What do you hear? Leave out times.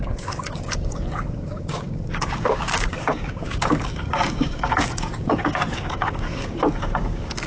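Fishing net being hauled in over the side of a small wooden outrigger boat.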